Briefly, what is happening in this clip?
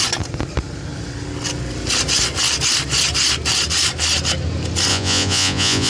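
Hand saw cutting through a small block of wood with quick back-and-forth rasping strokes in two runs.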